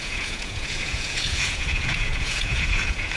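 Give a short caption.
Mountain bike rolling downhill over a trail covered in dry fallen leaves: tyres rustling through the leaves.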